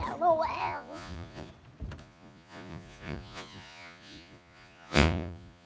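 A short high voice near the start, then scattered knocks and a loud thump about five seconds in.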